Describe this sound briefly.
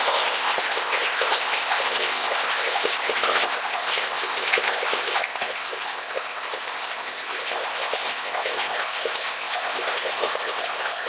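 Shallow creek running over a bed of pebbles and gravel: a steady rush of flowing water.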